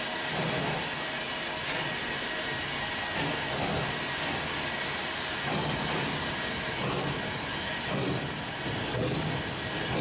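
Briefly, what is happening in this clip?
FS steam locomotive working slowly: a steady hiss of escaping steam.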